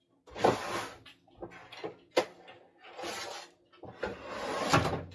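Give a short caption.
Off-screen rummaging.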